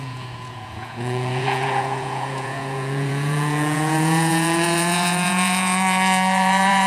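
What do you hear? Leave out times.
A hill-climb car's engine revving hard up the course.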